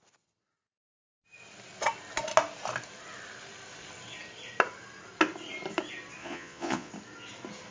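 A metal spoon knocking and scraping against the inside of a pressure cooker, with irregular sharp clinks, over the steady bubbling hiss of soup on the boil. It starts about one and a half seconds in.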